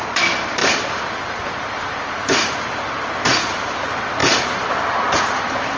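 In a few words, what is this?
hand tool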